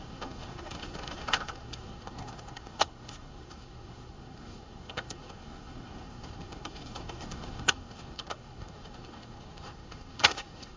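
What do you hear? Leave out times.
Scattered small metallic clicks and ticks of a hand screwdriver and screws working on a sheet-metal panel box cover, fastening the cover down.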